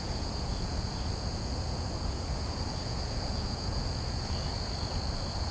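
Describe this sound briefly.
Steady high-pitched trill of insects, crickets in the grass, going on without a break over a low rumble.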